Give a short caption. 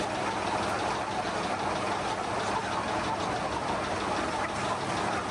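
A motor running steadily: a constant, even noise with a low hum under it.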